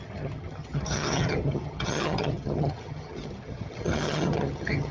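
Sailboat sheet winch ratcheting in three separate bursts as the sheet is hauled in.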